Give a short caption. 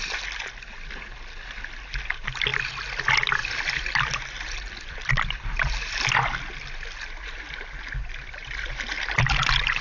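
Small waves lapping and splashing right against a camera held at the water's surface, with irregular sharp slaps and gurgles over a steady wash of water.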